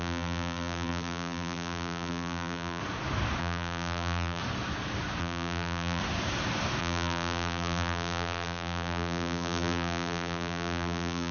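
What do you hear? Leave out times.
Christ Genius Vitesse rollover car wash at work: its rotating brushes scrub a car under running water as the gantry travels along it, a steady rushing noise.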